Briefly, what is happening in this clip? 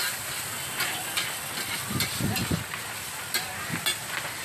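Metal spatula scraping and clanking on a large iron griddle as noodles are stir-fried, with irregular sharp clinks over a steady frying sizzle.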